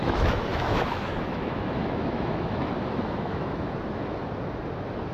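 Sea waves surging and washing on the shore, with wind buffeting the microphone; a louder wave surge comes about half a second in.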